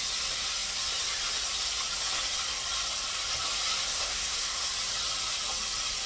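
Hot oil in an electric deep fryer sizzling steadily around whiting fillets, an even hiss. The frying has quieted down, which the cook takes as the sign that the fish is nearly done.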